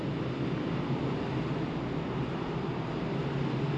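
Steady low drone of a large ferry under way at sea, mixed with wind across the open deck.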